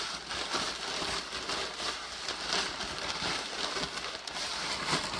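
Clear plastic bag shaken hard, crinkling and rustling with a dense crackle of crushed Wheat Thins crumbs inside, as fish pieces are tossed to coat them in breading.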